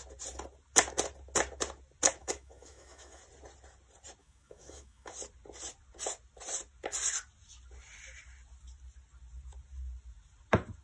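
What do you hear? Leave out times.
Small handling noises: scattered clicks, taps and rustles as a clear plastic pot and tools are moved about.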